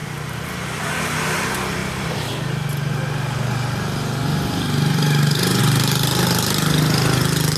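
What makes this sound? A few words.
vehicle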